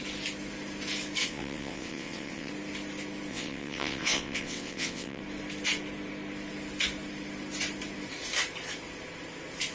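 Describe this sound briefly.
Knife cutting and peeling plantains on a wooden chopping board.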